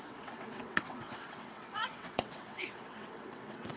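A few sharp thuds of a football being kicked across an open pitch: one about a second in, the loudest a little after halfway. A brief distant shout comes just before the loudest one.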